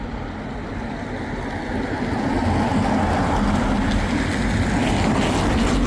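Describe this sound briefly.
A vehicle passing by.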